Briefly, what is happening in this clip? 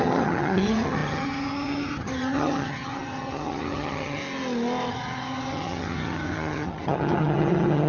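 Race car engines at high revs, one car after another, the pitch climbing and dropping with gear changes and throttle lifts.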